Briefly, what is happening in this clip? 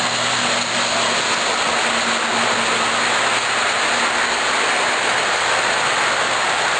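O scale model trains running on the layout, under a steady background of indistinct crowd chatter.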